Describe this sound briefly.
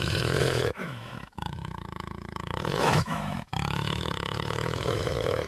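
Jaguar roaring over and over, a run of separate loud calls with short breaks between them.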